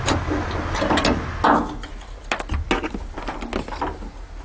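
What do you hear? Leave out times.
Irregular metallic clicks and clinks of hand tools and bolts at a Toyota Tacoma's hood hinge bracket.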